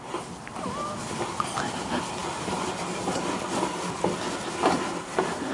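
A T-handle hex driver turning a bolt down into a metal mounting plate: faint scraping with a few light metallic clicks, more of them in the second half.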